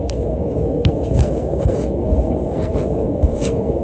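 Steady low background hum with a few faint, short thumps and clicks scattered through it.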